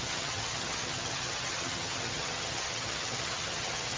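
Steady hiss with a low, even hum beneath it: the background noise floor of the recording during a pause in speech.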